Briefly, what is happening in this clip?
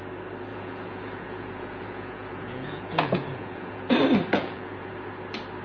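Steady hum of a portable induction cooktop's fan running under a pan of hot oil, with a few short knocks and clinks of kitchenware being handled.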